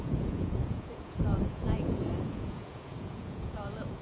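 Gusty wind buffeting the microphone, a loud low rumble that swells and eases.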